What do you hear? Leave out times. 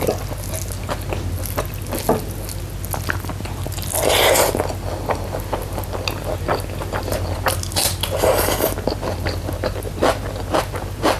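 Close-miked eating sounds: chewing of rice and kadhi curry, with frequent small wet clicks and smacks and a few louder, longer noisy sounds scattered through.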